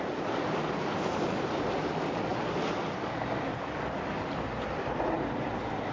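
Boat engines running steadily, mixed with a constant rush of wind on the microphone and water noise from the moving hull.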